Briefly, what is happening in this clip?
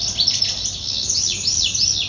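A caged wild-caught songbird, a little over a month in the cage, singing a long unbroken run of rapid, high chirping and warbled notes.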